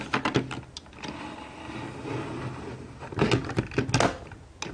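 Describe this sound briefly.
Plastic toy car hauler being handled: irregular clicks and taps of plastic parts as its ramp is folded up and the trailer side closed.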